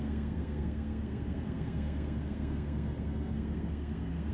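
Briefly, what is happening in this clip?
Steady, unchanging drone of a light aircraft's piston engine and propeller, heard from inside the cabin.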